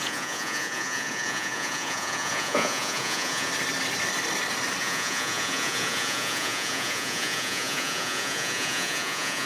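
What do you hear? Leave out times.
Tri-ang model train running on the layout: the steady high whine of the locomotive's electric motor with the rattle of wheels on track.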